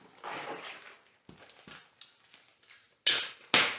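Rustling of a cardboard pancake-mix box and the plastic bag of dry mix inside it as the bag is pulled out, with a few small clicks, then two loud short crinkles of the plastic bag near the end as it is opened.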